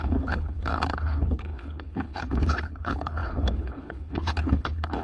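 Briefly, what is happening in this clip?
A single scull rowed at race pace: the oars clack in their oarlocks at each stroke, and water rushes along the hull.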